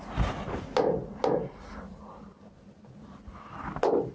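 A stylus tapping the glass of an interactive touchscreen whiteboard: three sharp taps, about a second in, half a second later, and near the end, over a soft rubbing against the screen in the first second and a half.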